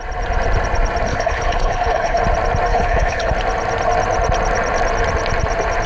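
Underwater sound picked up through an action camera's waterproof housing: a steady muffled engine-like hum, with a faint fast even ticking and scattered sharp clicks.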